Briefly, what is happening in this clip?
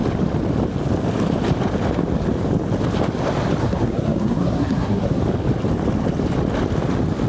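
Strong sea wind buffeting the microphone in a steady, gusting rumble, like a plane about to land.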